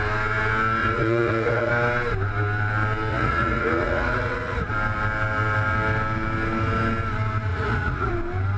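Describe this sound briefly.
Sport motorcycle engine at speed, heard from a camera mounted on the bike: the revs climb with sharp dips at each gear change.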